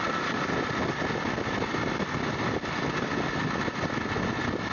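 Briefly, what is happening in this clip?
BSA 441 single-cylinder four-stroke motorcycle engine running steadily under way at road speed, heard close up from the handlebars.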